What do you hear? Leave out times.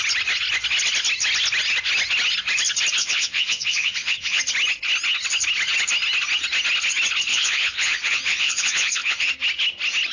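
Bird-trapping lure recording of trucukan (yellow-vented bulbul) calls: a loud, dense, unbroken chatter of many birds at once.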